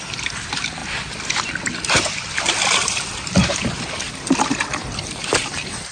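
A hooked fish splashing and thrashing as it is jerked out of the water on a bamboo pole, heard as a series of sharp wet slaps over a few seconds.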